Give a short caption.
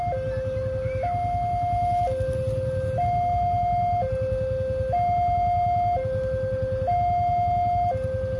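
Indonesian railway level-crossing warning alarm sounding while the barriers are down.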